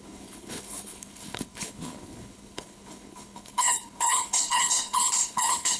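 A dog's squeaky toy being chewed, giving a rapid run of about ten short squeaks over two and a half seconds, starting about three and a half seconds in, after a couple of light knocks.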